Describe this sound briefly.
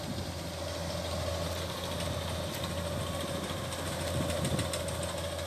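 Kubota combine harvester's diesel engine and threshing machinery running steadily under load while cutting rice: a constant drone with a steady higher hum over it.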